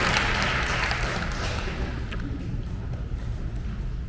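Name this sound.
audience applause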